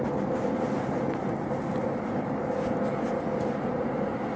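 Steady background hum and hiss with a faint constant tone and no speech.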